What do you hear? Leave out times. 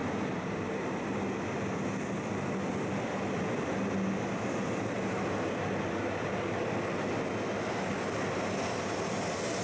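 Shinkansen bullet train running past the platform.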